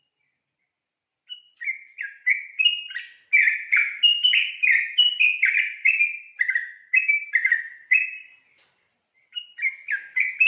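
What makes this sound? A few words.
bulbul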